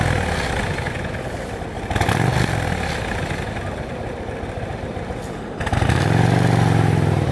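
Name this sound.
motorcycle engine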